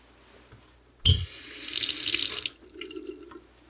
water sink turn tap quick short thud squeak water run a little
recorded with Sony PCM-D50, Tascam DAP1 DAT with AT835 stereo mic, or Zoom H2